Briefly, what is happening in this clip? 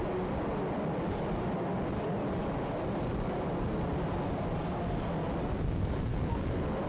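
Several 4WD radio-controlled off-road racing cars running together on a dirt track: a steady mix of motor whine rising and falling in pitch as they accelerate and slow.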